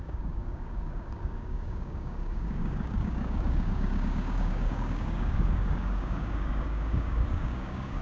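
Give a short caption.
A road vehicle driving past.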